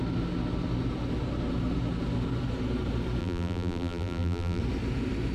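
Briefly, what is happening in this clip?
Scania R tractor unit's diesel engine idling, heard from inside the cab as a steady low hum.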